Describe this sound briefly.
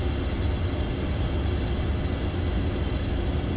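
Steady cockpit noise of an Embraer Phenom 300E jet on final approach with gear down and full flap: a low rumble of airflow and engines with a faint steady high whine over it.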